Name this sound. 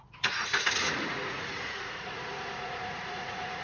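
car engine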